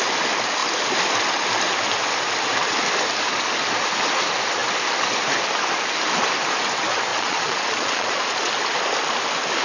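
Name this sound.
creek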